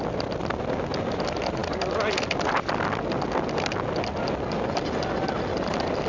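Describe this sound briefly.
Mountain bike ridden fast over a dirt singletrack, heard from a camera mounted on the bike or rider: constant rattling of the frame and chain with many sharp clicks and knocks from rocks and roots, over tyre noise on dirt and wind on the microphone.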